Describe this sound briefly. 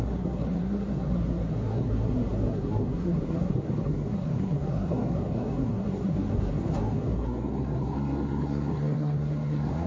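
A vehicle engine running steadily under road noise.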